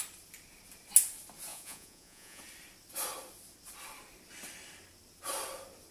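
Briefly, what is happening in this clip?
A few sharp clicks as a weightlifting belt is fastened.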